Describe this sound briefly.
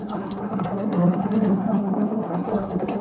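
High-pressure water jets of a touchless car wash spattering on the car's windshield and body, heard from inside the car.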